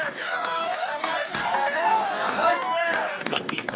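Several players' voices shouting and yelling at once, high and overlapping, with no clear words, then a quick run of short sharp clicks near the end.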